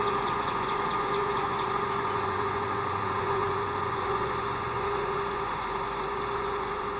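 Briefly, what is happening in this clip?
Fiat 640 tractor's diesel engine running steadily under load as it pulls a field implement over ploughed ground, slowly fading as it moves away.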